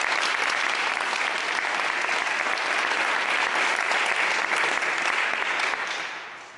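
Audience clapping, steady at first, then thinning out and dying away near the end.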